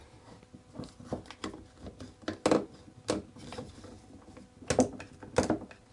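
Sharp clicks and clacks at uneven intervals as the trigger of a Quick-Grip one-handed bar clamp, set as a spreader, is squeezed to force apart the loose joints of a wooden spoked wheel. Five louder clacks come through the middle of the stretch.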